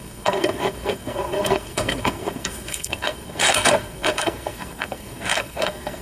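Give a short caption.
Irregular metallic clicks and taps of a wrench working on a Ford Escape steering column shaft as it is turned.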